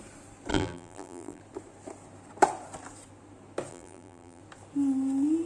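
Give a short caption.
Kitchen drawer and plastic masala box being handled: a handful of sharp knocks and clicks.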